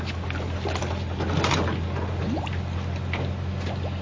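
Pickup truck engine idling with a steady low hum, with scattered light knocks and small water sounds from the boat trailer sitting in the shallows.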